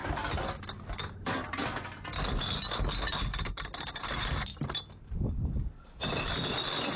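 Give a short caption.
Glass bottles and jars clinking and knocking against each other and the plastic walls of a wheelie bin as they are lifted out one by one, with brief pauses between handfuls.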